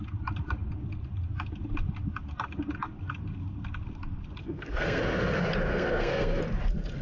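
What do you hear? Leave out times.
Underwater sound picked up by a GoPro in its waterproof housing: a low muffled rumble with many small sharp clicks crackling throughout.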